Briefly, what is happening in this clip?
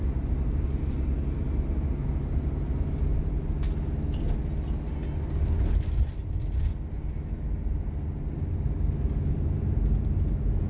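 Motorhome cab noise on the move: the Carado T337's 2.3-litre diesel engine running steadily under road noise.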